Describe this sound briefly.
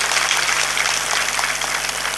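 Audience applause: a patter of many hand claps that slowly thins out and dies away.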